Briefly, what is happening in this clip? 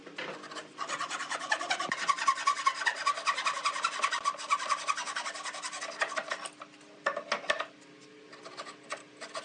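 Hand-pulled wooden frame saw cutting through a wooden board in quick back-and-forth strokes, stopping briefly a few times before carrying on.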